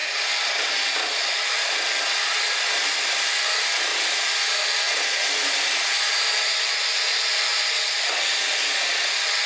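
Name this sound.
rotary tool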